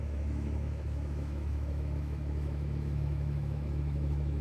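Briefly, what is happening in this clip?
A steady, low mechanical hum made of several held low tones, slowly growing louder.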